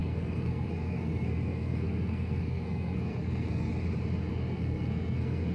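Combine harvester engine running steadily, heard from inside the cab: a constant low rumble.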